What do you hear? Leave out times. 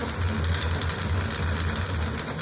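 Custom CoreXY 3D printer printing at high speed (600 mm/s, 80k acceleration): the stepper motors and belts buzz and chatter through constant rapid direction changes, over a steady high hiss.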